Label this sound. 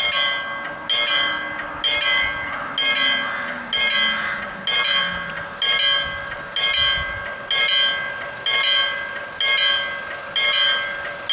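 crossing bell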